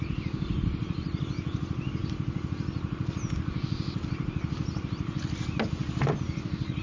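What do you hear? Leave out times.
A small engine running steadily at an even, fast pulse.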